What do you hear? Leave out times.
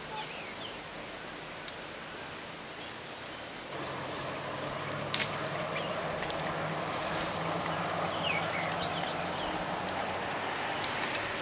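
Steady high-pitched insect drone, like crickets or cicadas.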